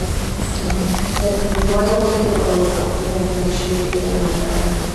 in a local modern art gallery, high reflective walls, people talking, footsteps
soundmap international
social ambiences/ listen to the people - in & outdoor nearfield recordings